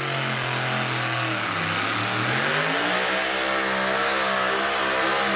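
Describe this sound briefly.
Two-wheel-drive pulling truck's engine at full throttle, dragging a weight-transfer sled down the track.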